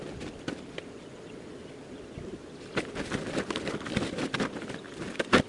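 A plastic tarp sheet rustling and crinkling as it is shaken out and folded, starting about two and a half seconds in, with one sharp louder snap of the sheet near the end.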